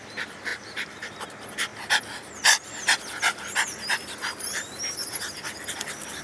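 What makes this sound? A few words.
dog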